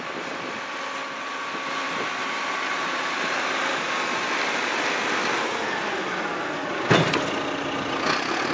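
Wheel loader's diesel engine running steadily as the machine drives on snow, with a steady whine over it. A sharp clank about six and a half seconds in, and a lighter one a second later.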